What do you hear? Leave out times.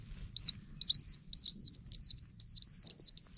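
A breeding chorus of oak toads: many high, chick-like peeps repeated rapidly and overlapping.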